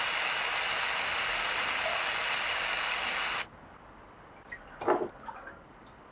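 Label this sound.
rushing noise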